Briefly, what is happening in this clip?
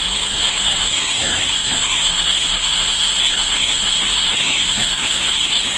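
Steam locomotive (BR Standard Class 4 2-6-0 No. 76084) hissing steam steadily as a train pulls slowly past.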